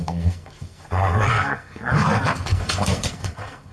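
A dog making sounds while thrashing a rope toy, with a few sharp knocks a little before the end. A person laughs about a second in.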